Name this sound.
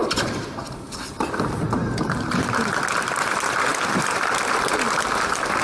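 tennis rally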